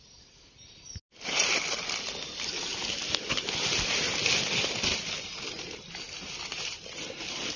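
Dry grass and fallen leaves rustling and crackling close to the microphone as they are disturbed on the forest floor. The rustling starts suddenly about a second in, after a short near-quiet stretch.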